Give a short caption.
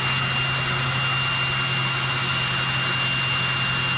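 Rolls-Royce Tyne turboprop engines of a Vickers Vanguard running on the ground, loud and steady, with a high whine held throughout.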